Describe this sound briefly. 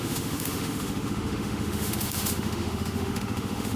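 Small motorbike engine running steadily.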